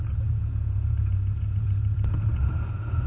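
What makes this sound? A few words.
boat engine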